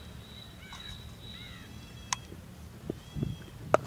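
Cricket-ground ambience with faint bird calls and a thin, steady high whistle in the first half. Near the end comes a single sharp crack as the batsman swings, the cricket bat striking the ball.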